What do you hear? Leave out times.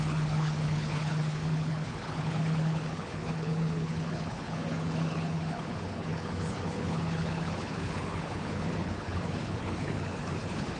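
Low steady hum of boat engines over a constant wash of water and wind on the microphone.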